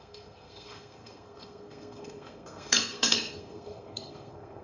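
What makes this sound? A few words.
cutlery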